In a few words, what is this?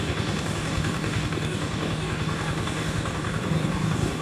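locomotive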